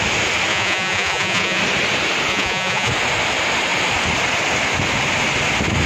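Heavy rain pouring down in a steady, dense hiss, with wind gusts buffeting the microphone in short low rumbles, most of them near the end.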